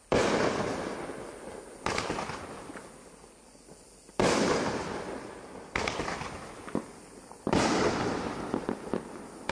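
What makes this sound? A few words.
fireworks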